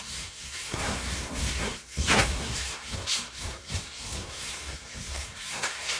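A handheld duster wiping a chalkboard clean in repeated quick back-and-forth strokes, two or three a second, with one louder stroke about two seconds in.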